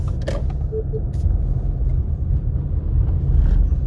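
Steady low rumble of a car's engine and tyres heard from inside the cabin as it drives slowly, with a few light clicks in the first second or so.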